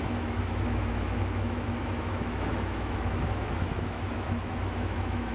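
Kia SKT-21LM CNC turning center running, its spindle turning the chucked part: a loud, steady machine hum with a few constant tones and no breaks.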